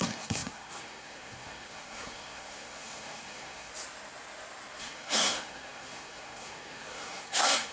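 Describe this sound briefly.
Handling noise from unpacking packaging and figure parts.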